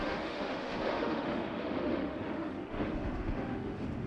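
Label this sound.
jet aircraft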